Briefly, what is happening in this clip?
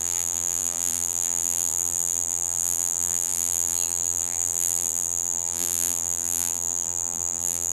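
Insects trilling in one steady, high, unbroken tone.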